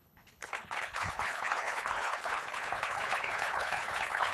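Large seated audience applauding, starting about half a second in after a brief hush and going on steadily.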